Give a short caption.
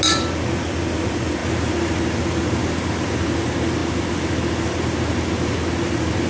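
Steady low mechanical hum in a kitchen.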